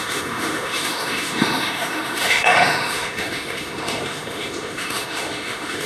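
Fried chicken pieces tipped from a steel bowl into a pan of cooked vermicelli, with faint soft handling noise, a small tick about one and a half seconds in and one sharp metallic clink with a short ring about two and a half seconds in, as the steel bowl knocks against the cookware.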